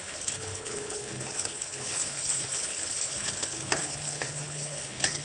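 Sliced onions and green chillies sizzling in hot oil in a nonstick pan while being stirred with a wooden spatula. The sizzle is a steady hiss, with two sharp clicks in the second half.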